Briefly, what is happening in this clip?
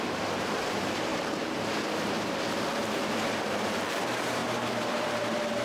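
Steady rushing of wind and choppy water.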